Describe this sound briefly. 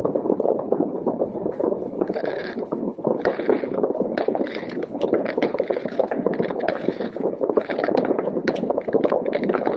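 Many New Year fireworks going off at once over a town, merging into a dense, continuous crackle of overlapping bangs with frequent sharper reports. There are short brighter crackling bursts.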